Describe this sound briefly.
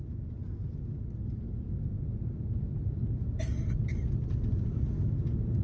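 Cabin noise of an Airbus A330-343 rolling on the ground after landing.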